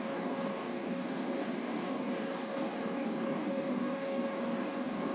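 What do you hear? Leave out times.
Steady drone of heavy marine machinery, a constant hum with a steady whine on top and no change in pitch or level.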